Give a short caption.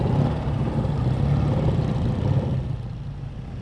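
Classic BSA motorcycles ridden past one after another, each engine note swelling up and falling away.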